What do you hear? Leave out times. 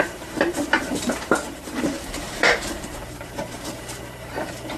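Irregular clinks, knocks and rubbing of hands working a small mower tire and its wheel on a metal mini tire changer while an inner tube is fitted.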